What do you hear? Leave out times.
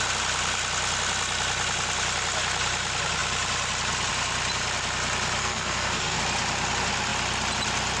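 Massey Ferguson tractor engine running steadily while pulling a seed drill over tilled ground. It grows louder as it comes closer.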